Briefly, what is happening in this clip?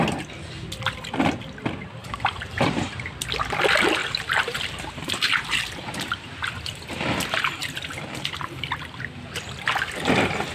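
Water splashed by hand onto a waterproof kite's sail and bamboo frame, in irregular splashes and patters.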